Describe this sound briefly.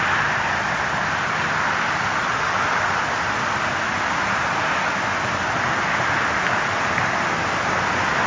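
Sentry 40V2T outdoor warning siren winding down.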